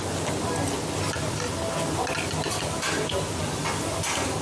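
Close-up chewing of stir-fried gopchang with cartilage, a run of small wet mouth clicks and smacks at an uneven pace of a few a second.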